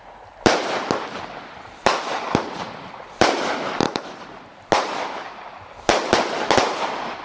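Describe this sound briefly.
A 200-gram consumer repeater cake of aerial fireworks ('Sexy Girl') firing shot after shot.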